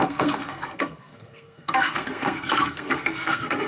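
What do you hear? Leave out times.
A metal ladle stirring thin jelly mixture in an aluminium saucepan, scraping and clinking against the pan's sides and bottom.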